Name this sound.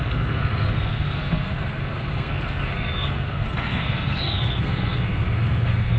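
birds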